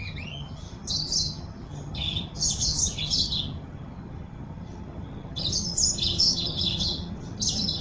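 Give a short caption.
Yellow-fronted canary (Mozambique canary) singing.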